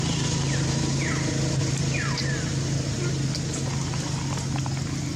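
A low engine hum that slowly fades away, with a few short falling chirps and scattered sharp clicks over it.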